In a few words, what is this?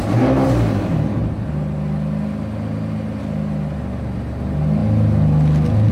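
car engine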